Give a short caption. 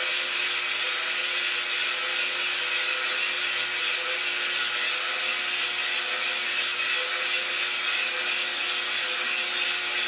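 Iroaster600 coffee roaster running steadily, its motor turning the drum with a continuous hum and whir and green coffee beans tumbling and rustling inside. The beans are still green, early in the roast before any cracking.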